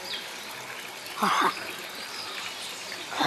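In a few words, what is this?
man's voice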